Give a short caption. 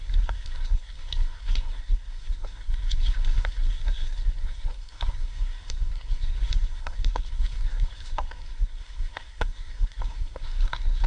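Mountain bike descending a rough dirt trail: a heavy low rumble under constant irregular rattling and knocking of the bike's parts over roots and stones.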